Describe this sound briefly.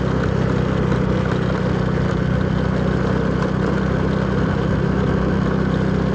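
Motorcycle engine running at a steady speed while riding, a constant even hum.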